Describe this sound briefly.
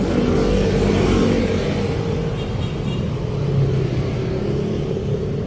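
Road traffic: vehicle engines running and tyres on the road.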